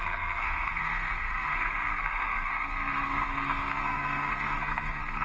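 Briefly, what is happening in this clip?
1960 Cooper T-52 Formula Junior's engine at racing speed, heard from the cockpit, under a steady rush of noise.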